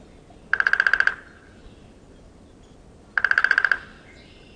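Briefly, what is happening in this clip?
Downy woodpecker sounds in turn.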